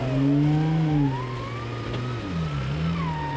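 Jeep Wrangler engine revving up and falling back as it climbs a slippery mud slope on a winch line, its pitch rising about half a second in and dropping again, with a wavering higher whine over it.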